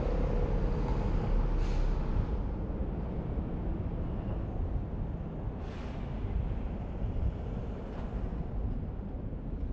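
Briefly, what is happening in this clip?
City street traffic noise heard from a moving bicycle, with a steady low rumble underneath.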